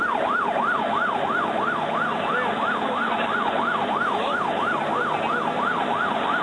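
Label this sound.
siren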